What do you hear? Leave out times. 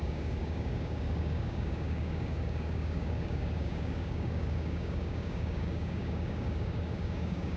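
Steady road and engine drone heard inside a moving car's cabin on a highway.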